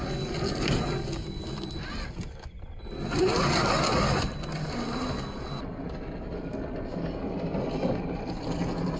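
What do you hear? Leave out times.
1/10-scale RC crawler trucks with electric motors crawling over mud and rocks.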